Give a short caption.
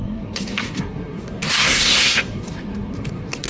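A sheet of white paper being torn into small pieces by hand.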